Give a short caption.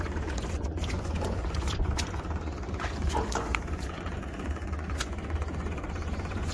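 Rustling and light splashing of a hand grabbing a fish in wet grass and shallow water, as scattered sharp clicks over a steady low rumble.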